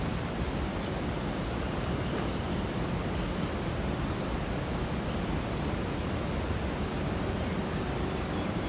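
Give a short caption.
Steady wind noise on the microphone, strongest at the low end and even from start to finish.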